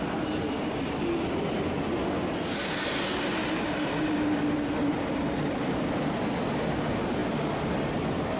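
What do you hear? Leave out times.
Meitetsu 6500 series electric train pulling out of an underground station.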